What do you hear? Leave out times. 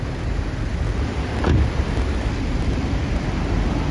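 A car door.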